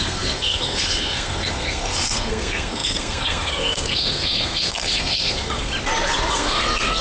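Small birds chirping over and over, with two sharp cuts about three and a half and four and a half seconds in as spiny gourd is sliced on a boti blade.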